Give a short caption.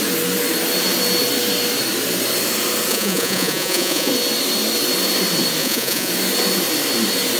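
Bissell CleanView OnePass upright vacuum switched on.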